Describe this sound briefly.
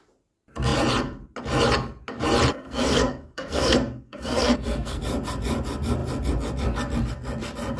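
Metal part of a hand press being hand-filed in a bench vise.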